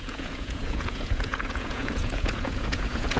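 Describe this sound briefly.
Mountain bike ridden down a rough enduro trail, heard from a GoPro mounted on the rider: a steady rush of wind and tyre noise with constant rattling and clattering from the bike.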